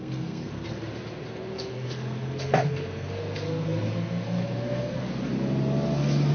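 A vehicle's engine heard from inside the cabin, accelerating, its pitch rising steadily, with one sharp knock about two and a half seconds in.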